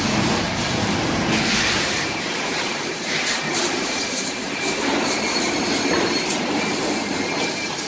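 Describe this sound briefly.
Busy fish-market background noise.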